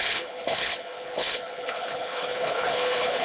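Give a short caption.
MIG welding on a steel box-section frame.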